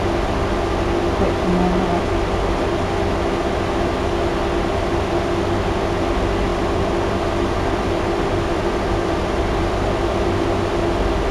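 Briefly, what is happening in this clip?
Steady background hiss with a low, constant hum, unchanging throughout, with no distinct sounds standing out.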